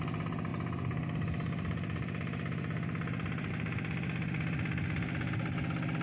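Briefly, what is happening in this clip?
A small engine running steadily with a fast, even putter.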